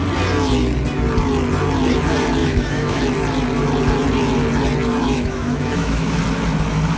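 NASCAR Whelen Modified race cars passing close by at speed, their V8 engines running hard, with the pitch dropping as each car goes by.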